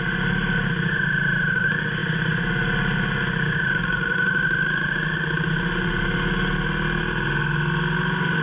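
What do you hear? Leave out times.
Motorcycle engine running at low road speed, heard from on the bike, its pitch rising and falling gently and repeatedly with small throttle changes.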